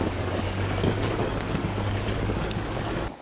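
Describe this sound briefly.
Wind buffeting the microphone over the steady low drone of an off-road 4x4's engine.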